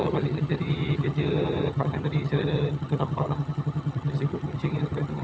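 Small motorcycle engine idling with a steady, even pulse, while a voice-like pitched sound comes and goes over it several times.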